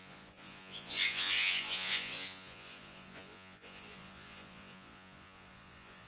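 A macaque's harsh screeching for about a second and a half, starting about half a second in, followed by a low steady background hum.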